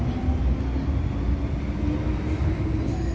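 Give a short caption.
MTR M-Train traction motors whining as the train accelerates.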